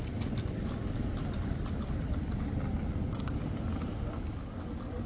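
Horse hooves clopping in a quick, irregular run of clicks over a steady low rumble of street traffic.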